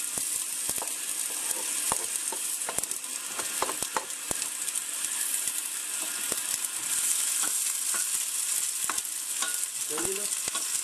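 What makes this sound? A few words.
frying onions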